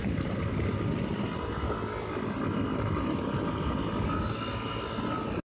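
Yamaha XTZ Ténéré 250's single-cylinder engine running at a steady cruise, mixed with wind rush. The sound cuts off suddenly to silence near the end.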